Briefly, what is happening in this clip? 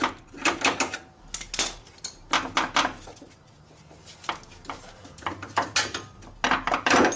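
Metal hand tools clinking and knocking against steel suspension parts during car disassembly.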